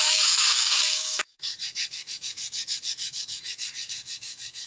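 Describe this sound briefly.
Handheld rotary tool with a small bit grinding rust off the steel pivot clip of an antique balance scale: a steady motor whine under a loud scratchy hiss of the bit on metal.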